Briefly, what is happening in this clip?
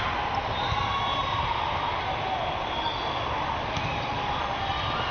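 Steady din of a big convention hall full of volleyball courts: many voices mixed with volleyballs being hit and bouncing.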